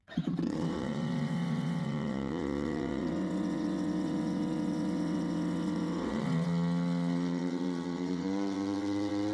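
The twin-cylinder gasoline engine of a Mugin 3600 hybrid drone catches about half a second in and runs, turning its propeller. Its speed changes twice under the throttle, about a third of the way in and again past the middle, then holds steady.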